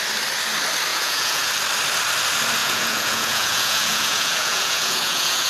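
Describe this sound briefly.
Two Tri-ang model trains running at once: a steady whirr and rattle of small electric motors and wheels on the rails, with a faint steady low hum underneath.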